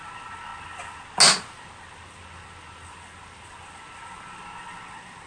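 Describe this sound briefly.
Handling noises as a straight razor in a small wooden holder is set on a microscope stage.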